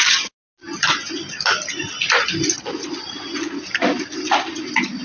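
Irregular sharp clicks and taps, about six in a few seconds, from gray langurs picking at scattered food on a concrete floor. The sound drops out to silence for a moment about half a second in.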